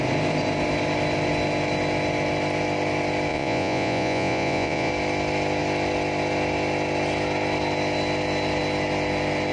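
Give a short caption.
Steady mechanical hum made of several unchanging tones.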